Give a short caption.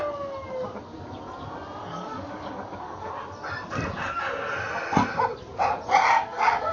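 A flock of white domestic chickens calling: roosters crowing again and again over steady clucking, several birds calling over one another.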